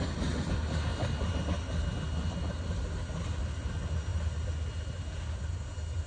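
Tail end of a long freight train rolling away, a steady low rumble that slowly fades as the last car pulls off.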